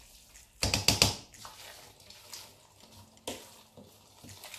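A black plastic spoon stirring thick, leafy spinach soup in a stainless steel pot: wet stirring sounds, with a short burst of louder strokes about a second in and a single knock about three and a half seconds in.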